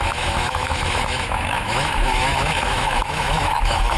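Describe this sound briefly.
Motocross bike engine running hard at race pace, heard from a camera mounted on the rider's own bike, with wind buffeting and knocks from the rough track.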